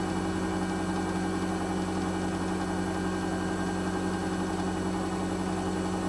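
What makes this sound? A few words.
washing machine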